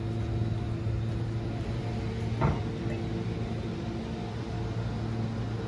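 Train idling with a steady, low engine hum, and one short knock about two and a half seconds in.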